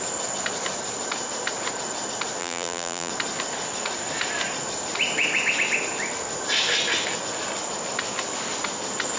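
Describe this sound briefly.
Forest insects keeping up a steady high-pitched drone, with scattered faint clicks.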